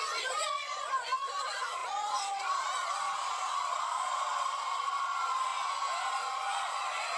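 A large crowd of young people shouting and cheering, many voices overlapping. About two seconds in, the voices merge into a steady, continuous mass of crowd shouting.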